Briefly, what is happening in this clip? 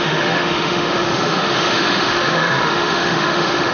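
AgustaWestland AW101 Merlin helicopter's turbines whining steadily during start-up, with the main rotor beginning to turn slowly.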